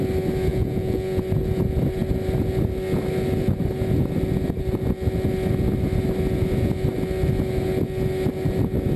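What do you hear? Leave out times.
Outboard motor running loud and steady at a constant cruising speed, pushing a small aluminium skiff; its pitch holds without change.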